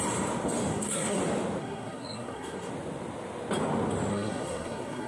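Metal clanks and bangs as an empty steel shipping container is lowered by crane into a ship's cargo hold, with a sharper bang about three and a half seconds in as it comes down against the stacked containers, over a steady machinery rumble.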